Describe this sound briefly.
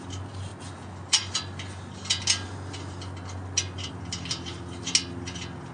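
A hand ratchet clicks in short runs as the bolts of a front wheel bearing hub assembly are drawn in to seat it in the Dana 60 steering knuckle, with scattered metal clinks of tools. A low steady hum joins in during the later part.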